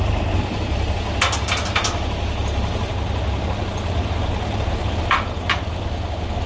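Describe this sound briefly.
A John Deere 4020 tractor engine runs steadily and swells in level a few times as the loader tractor pulls a stuck truck whose rear wheel will not turn. Sharp knocks and clanks come now and then.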